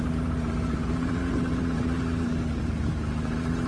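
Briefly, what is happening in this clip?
Snowmobile engine running steadily at cruising speed.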